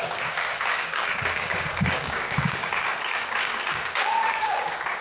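Audience applauding, a dense steady patter of clapping that eases off near the end.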